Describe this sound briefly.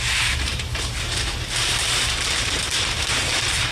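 Masking paper and tape being peeled off a painted pinball cabinet panel, the paper crackling and crinkling.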